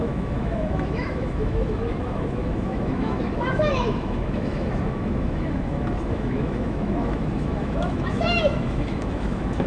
Pl. de la Gare, Grenoble, France - 1,2,3 Soleil
Devant la gare de Grenoble, jeux d'enfants, les bruits de la ville.
11 September 2022, 17:42